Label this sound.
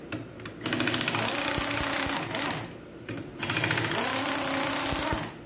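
impact wrench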